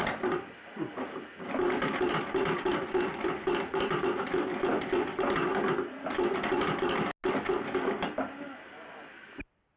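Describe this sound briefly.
Sewer inspection camera pushed along a PVC sewer line: a dense, loud crackling and rattling of the camera head and push cable, over a steady hum.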